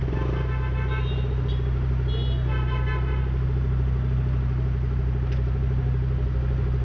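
Engines idling steadily in stopped city traffic, with vehicle horns honking twice in the first half.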